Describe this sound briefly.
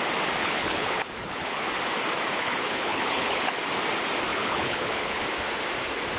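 Ocean surf breaking and washing up a sandy shore in a steady wash of noise, with wind buffeting the microphone in low rumbles.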